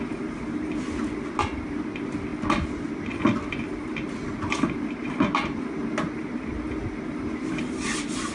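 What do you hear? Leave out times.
Hands kneading dough in a large metal bowl, with scattered sharp knocks and clinks against the metal, over a steady low hum.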